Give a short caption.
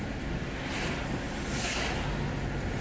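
Car driving, heard from inside the cabin: steady engine and road rumble, with a few brief knocks or clatters from the road.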